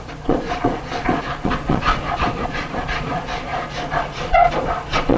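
Cabinet scraper (sikling) smoothing the wooden seat of a hand-made chair: quick, even scraping strokes, about four a second. One louder stroke about two-thirds of the way through gives a brief squeak.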